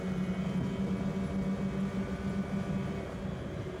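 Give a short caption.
Twin 30 hp outboard motors on an aluminium boat running at speed.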